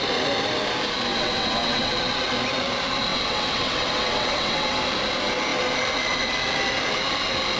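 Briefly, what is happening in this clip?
Small electric radio-controlled helicopters hovering, their motors and rotors making a steady high whine that wavers slightly in pitch.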